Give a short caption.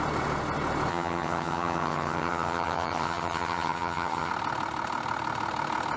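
International DT466 7.6-litre inline-six turbo diesel in a 2001 International 4900 dump truck, idling steadily.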